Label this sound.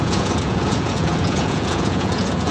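auto-rickshaw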